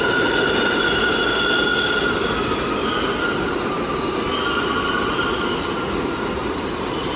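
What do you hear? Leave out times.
Bombardier R62A subway train entering an underground station.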